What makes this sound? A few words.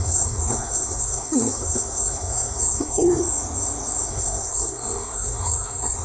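baby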